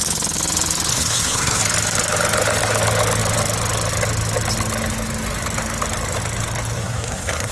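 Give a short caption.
Miniature model trains running on a garden railway: wheels rattling and clicking over the track, with a high hiss.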